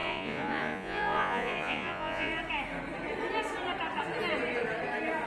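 Voices talking over one another in a large room, with speech and chatter throughout.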